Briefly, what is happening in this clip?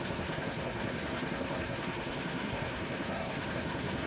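A steady mechanical hum, like an engine idling, made of several low held tones under a constant hiss.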